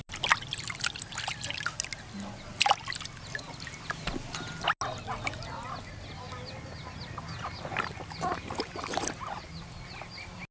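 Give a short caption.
Water splashing and dribbling as a whole plucked chicken is rubbed and rinsed by hand in a plastic basin, with many short sharp taps and knocks. Domestic fowl call now and then in the background.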